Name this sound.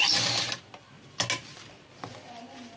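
sewing machine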